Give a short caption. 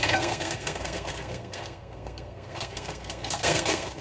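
Clear plastic freezer bags of frozen vegetables crinkling and rustling as they are handled, a dense run of small crackles and ticks.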